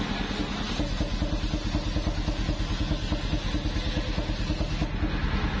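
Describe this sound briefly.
Homemade portable circular sawmill running steadily, its large blade driven by an engine. A log is fed through it in repeated passes.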